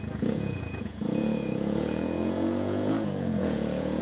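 Brixton BX 150 Scrambler's single-cylinder 150 cc engine running as the motorcycle rides up, its note rising after about three seconds; the bike wears an aftermarket exhaust that is very loud on the street. Four short high beeps sound over the first two and a half seconds.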